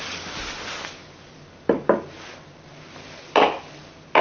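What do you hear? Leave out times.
Tableware being set down on a wooden tabletop, including a stemmed glass.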